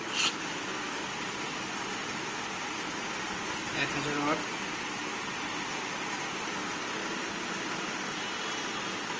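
A halogen tube lamp and its wire leads are handled on a wooden board, giving a sharp click at the start and another short knock about a second later. Under them runs a steady fan-like hiss.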